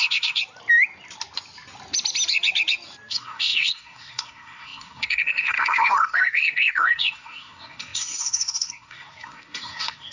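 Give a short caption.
White-rumped shama (murai batu) singing in short bursts.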